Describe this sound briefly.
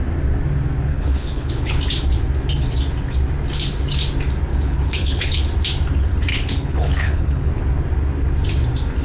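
Water poured from a plastic dipper splashing over a baby monkey during its bath, in repeated pours and splashes, over a steady low hum.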